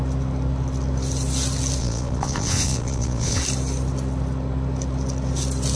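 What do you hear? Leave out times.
Teaspoons of salt tipped into a metal pot of rice and water: soft pattering with a few light clicks of the spoon.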